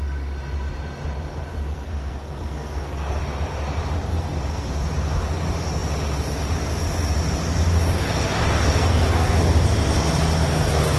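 Lockheed P-3 Orion's four Allison T56 turboprops at takeoff power as it climbs past: a steady low propeller drone with a high turbine whine, growing louder toward the end.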